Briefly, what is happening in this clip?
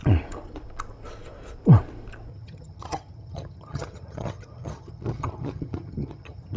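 Close-miked chewing and biting of boiled papaya stem in spicy pecel sauce: a dense run of small crunches and mouth clicks, with a few louder mouth sounds.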